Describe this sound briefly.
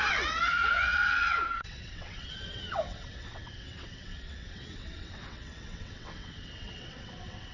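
Small toy helicopter rotors whirring steadily with a faint high motor whine.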